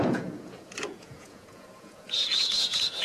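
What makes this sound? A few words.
refrigerator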